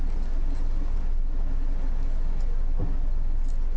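Crisp crust of a bánh mì baguette being squeezed in the hands right against the microphone, crackling loudly over a heavy low rumble of handling noise. The crackle is the sign of a crunchy, well-baked crust, which the speaker calls the key to a good bánh mì.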